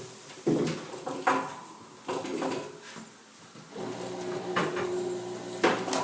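Knocks and scraping clatter of hard equipment being handled and set down, with a brief steady hum a little past the middle.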